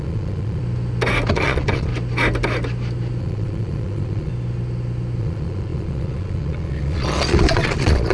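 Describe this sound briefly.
Bucket truck's engine running steadily, driving the hydraulic boom.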